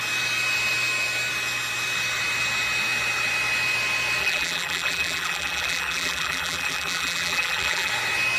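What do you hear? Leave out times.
Heat gun blowing hot air over the top of a soy candle to remelt the frosted wax surface: a steady rush of air with a high whine.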